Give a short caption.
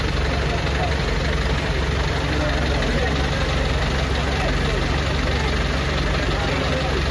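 A vehicle engine idling steadily close by, with people talking in the background.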